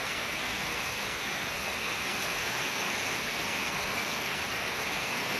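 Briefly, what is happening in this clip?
Steady rain, an even hiss with no letup.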